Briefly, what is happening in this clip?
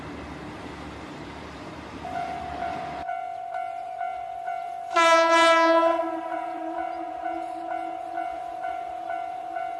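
KiHa 52 diesel railcar passing over a level crossing.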